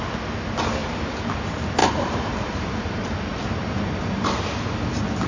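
Tennis ball struck by racquets and bouncing on a hard court: a few short sharp pops, the loudest about one and a half seconds in and another at the very end, over a steady low background hum.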